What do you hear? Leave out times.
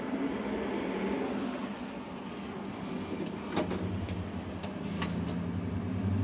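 Road traffic running steadily.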